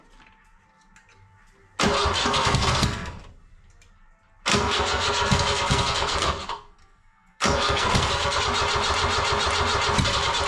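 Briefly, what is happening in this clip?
A Ford Transit's rebuilt 2.5-litre four-cylinder diesel being cranked by its starter for its first start after the rebuild, on starting spray: two short cranks.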